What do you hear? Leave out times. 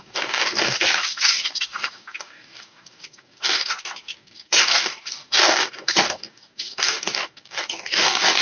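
Foil trading-card pack wrappers being torn open and crinkled by hand, in a run of irregular rustling bursts.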